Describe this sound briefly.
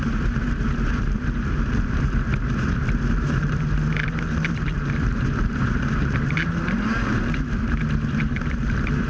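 Snowmobile engine running steadily at cruising speed, heard from on the sled, with a band of track and wind noise.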